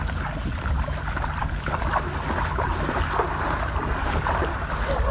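Wind buffeting the microphone in a steady low rumble, with irregular squelching footsteps through wet mangrove mud and shallow water.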